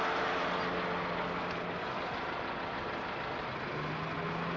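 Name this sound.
car engine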